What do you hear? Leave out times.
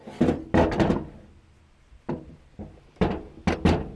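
Irregular clicks, knocks and clunks of hand tools and small metal parts as a wood chipper's electric starter motor is taken apart to get at its brushes.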